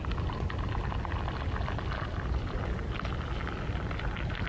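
Coffee being poured from an aluminium camping percolator into an enamel mug, a steady splashing stream as the mug fills.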